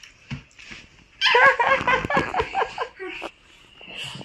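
Toddler giggling: a run of high-pitched laughs starting over a second in and lasting about two seconds.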